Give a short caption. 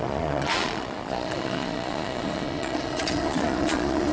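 Automatic double-mold buckle machine for plywood boxes running: its punch dies stamp and press buckles, making rapid clattering and clicking over a steady machine hum.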